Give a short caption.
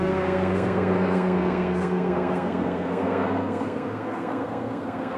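Small quadcopter drone flying overhead, its rotors humming in several tones that drift in pitch as it moves.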